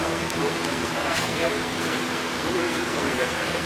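A steady mechanical hum made of a few low, unchanging tones, with faint voices in the background.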